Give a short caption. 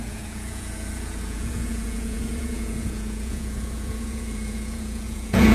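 Propane-fuelled Toyota 25 forklift engine running at a steady idle-like hum.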